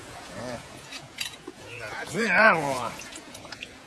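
A man's voice making short sounds with a wavering pitch but no clear words. The longest and loudest comes a little past the middle. There are a few faint clicks around them.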